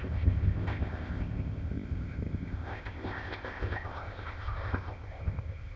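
Off-road Jeep engine running at low speed as the Jeep crawls up a rock ledge, a steady low rumble with a few short scrapes and crunches of tyres on rock.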